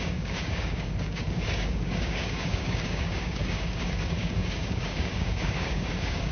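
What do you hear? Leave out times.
Semi truck's engine droning steadily with road noise inside the cab, driving through heavy rain, with rain and road spray washing over the cab and windshield.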